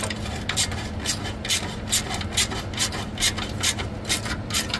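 Quarter-inch-drive hand ratchet with a swivel 8 mm socket clicking in even strokes, a little over two a second, as it turns a transmission pan bolt in.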